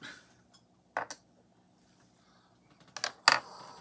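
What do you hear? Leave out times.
Teaware clinking: a few sharp, light clicks of cups and teapot being handled and set down.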